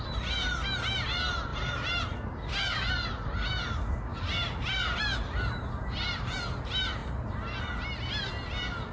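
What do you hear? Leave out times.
A flock of birds calling continuously, many short, harsh, arching cries overlapping one another, over a steady low rumble.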